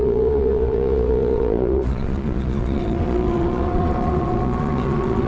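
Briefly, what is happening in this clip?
BMW E36 320i's straight-six engine heard from inside the cabin, pulling hard.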